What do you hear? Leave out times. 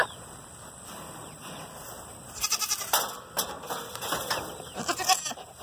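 Billy goat making weird courting noises aimed at the does.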